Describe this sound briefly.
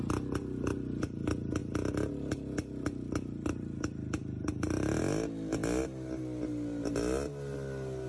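Yamaha RD350's two-stroke parallel-twin engine revved again and again, each blip rising and falling in pitch.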